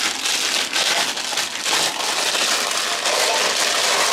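Plastic packaging bag crinkling and rustling in the hands as a wrapped part is unpacked, an unbroken run of short crackly rustles.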